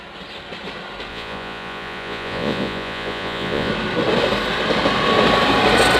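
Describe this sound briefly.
Passenger train passing.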